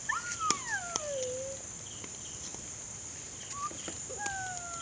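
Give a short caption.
Kittens meowing now and then, short gliding meows scattered through.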